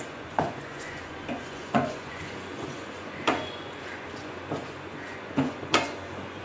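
Wooden spatula stirring spice-coated raw banana pieces in a stainless steel pan, knocking and scraping against the pan about eight times at uneven intervals, mixing the spices in before the pan is left to simmer.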